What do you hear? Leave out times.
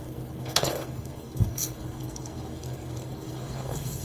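Butter sizzling and bubbling as it melts in hot bacon grease in a frying pan.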